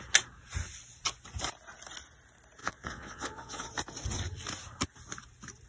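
Paper banknotes and envelopes rustling as they are handled, with a scatter of sharp clicks and taps, the loudest about three quarters of half a second in.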